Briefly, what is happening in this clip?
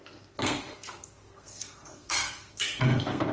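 Two people eating starch swallow with okra and banga soup by hand, close to the microphone: wet smacking, slurping and finger-sucking in irregular bursts with short pauses.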